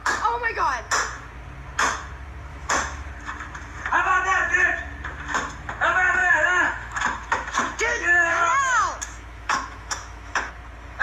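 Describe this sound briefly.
A man yelling while a PlayStation 4 is smashed with repeated sharp blows, a dozen or so hits spread irregularly through the stretch, heard played back from a video on a screen.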